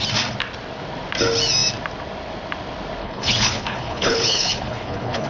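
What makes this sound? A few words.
servo motor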